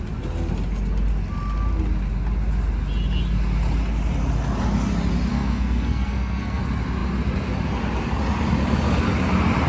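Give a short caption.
Road traffic going by, with heavy vehicles rumbling past.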